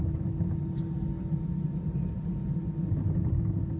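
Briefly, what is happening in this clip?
Cabin noise of an Airbus A320-214 taxiing on its CFM56 engines: a steady low rumble with a constant hum.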